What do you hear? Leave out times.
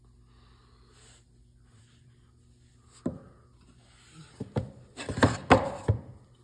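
Wooden boards being set down and slid across a table saw's top: scattered knocks and short scraping rubs of wood on wood and metal, with a faint steady hum underneath.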